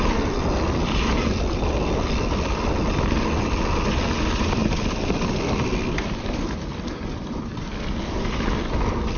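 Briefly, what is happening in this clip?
Mountain bike descending a dirt trail: tyres rolling over the dirt and wind buffeting a microphone mounted on the handlebars, a loud continuous rush with scattered clicks and knocks from the bike.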